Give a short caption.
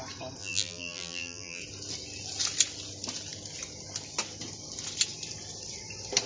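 Scattered metal clicks and taps from a street vendor's scoop and tongs striking a steel ice-cream tub and its jars, over a low steady street background. About six sharp clicks.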